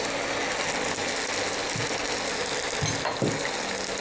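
Onion-tomato masala frying in oil in a pan: a steady sizzle as chopped mushrooms are tipped in, with two light knocks a little after three seconds in.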